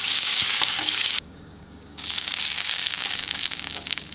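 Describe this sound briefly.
Steak frying in hot oil and foaming butter with rosemary and garlic in a cast-iron skillet: a steady loud sizzle.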